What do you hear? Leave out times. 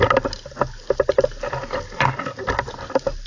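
Underwater sound picked up by a camera in its housing on the seabed.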